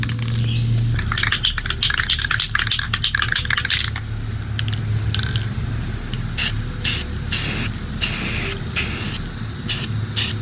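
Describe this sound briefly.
A Rust-Oleum 2X Coverage gloss white spray-paint can.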